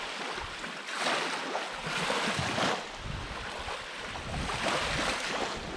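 Small waves washing up on the sand at the water's edge, swelling and easing several times, with wind rumbling on the microphone.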